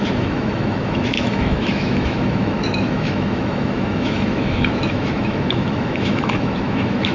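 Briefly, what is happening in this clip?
Mouth sounds of a person biting and chewing kue ape, a green pandan pancake: scattered small wet clicks and smacks over a steady background hiss.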